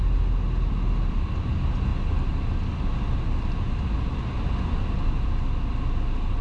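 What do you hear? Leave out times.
Car cabin noise while driving: a steady rumble of engine and tyres.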